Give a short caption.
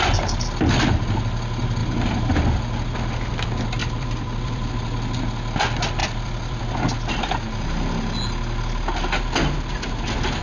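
Crane Carrier Company integrated rear loader garbage truck idling steadily while wheeled plastic garbage carts are lifted and dumped into its rear hopper by the cart tipper, with about a dozen sharp bangs and clatters of the carts and lifter.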